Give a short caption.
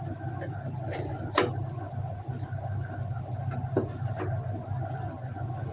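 Wooden spatula stirring cooked yellow rice in a rice cooker's metal inner pot, giving a few short knocks and scrapes against the pot over a steady low hum.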